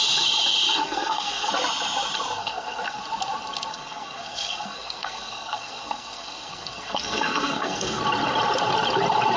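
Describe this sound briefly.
Scuba diver breathing through a regulator underwater: hissing inhales.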